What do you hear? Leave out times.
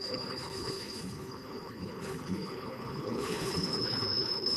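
Wagons of a passing ore train rolling by at close range, with a steady heavy rumble of wheels on the rails.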